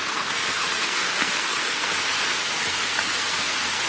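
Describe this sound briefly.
Mountain stream running.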